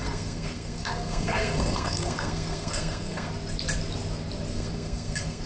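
Water poured from a plastic bottle into a glass, faint trickling and dripping.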